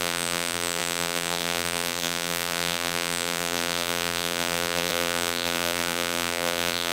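Outdoor background hiss with faint, high bird chirps and twitters scattered through it, and a short click near the end.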